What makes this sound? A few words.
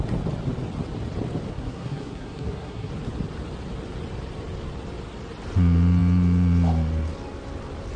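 thunderstorm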